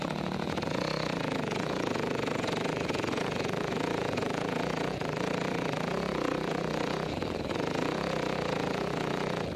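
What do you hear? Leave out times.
Dirt bike engine running steadily, its pitch rising and falling as the throttle changes over a rocky trail, with a few brief knocks mixed in.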